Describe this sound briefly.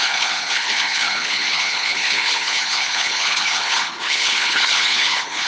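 Small motorised can opener running on a can with a steady mechanical whirr of its gear drive. The pitch wavers and the sound dips briefly a few times. The opener is failing to cut the lid open.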